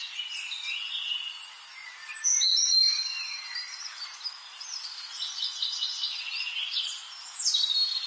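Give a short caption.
Birds singing: faint, high-pitched chirps and trills in repeated phrases.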